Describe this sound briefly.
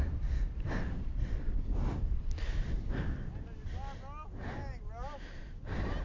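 Wind rushing and buffeting over the microphone of a flying paraglider pilot, gusting unevenly.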